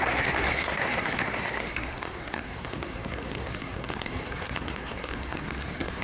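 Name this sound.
rain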